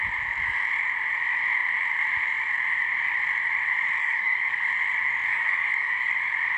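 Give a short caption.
Dense chorus of many frogs calling together, steady and unbroken throughout.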